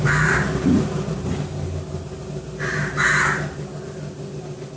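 A crow cawing: three harsh caws about two and a half seconds apart, over a faint steady low hum.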